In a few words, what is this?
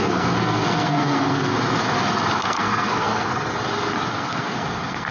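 vehicle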